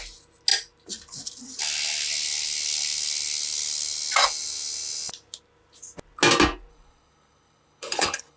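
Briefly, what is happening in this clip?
A stiff brush scrubbing rusty steel submachine gun parts in a tray of cleaning liquid.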